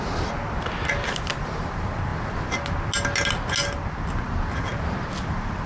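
A few light metallic clicks and clinks of a wrench turning a threaded fitting into an LT1 water pump housing, the sharpest about three and a half seconds in.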